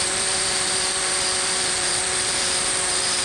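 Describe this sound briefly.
Bixler 2 RC glider's brushless electric motor and pusher propeller running at a steady pitch, heard from the plane's onboard camera, over a steady rush of wind noise.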